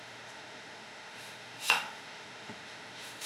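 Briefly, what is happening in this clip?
Chef's knife slicing zucchini, bell pepper and carrot on a wooden cutting board: about nine sharp knocks of the blade hitting the board, spaced unevenly.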